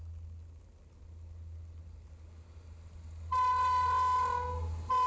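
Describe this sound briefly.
Horn of an approaching WAP-7 electric locomotive.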